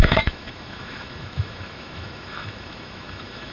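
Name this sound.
camera handling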